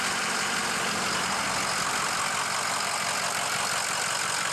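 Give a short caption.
Ford 6.0L Power Stroke turbo-diesel V8 idling steadily.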